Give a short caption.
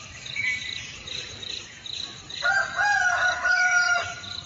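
Wild birds calling over a steady, high-pitched insect drone.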